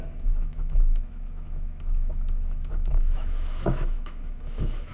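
Pen writing on watercolour paper: a run of short pen strokes as a handwritten label goes down, with a couple of light ticks in the second half.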